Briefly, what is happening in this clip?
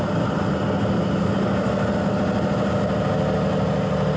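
Tatra 813 8x8 truck's diesel engine running under load as the truck crawls up a steep slope.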